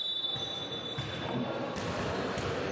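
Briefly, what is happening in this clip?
Basketball game in a gym hall: the ball bouncing on the court amid echoing players' voices.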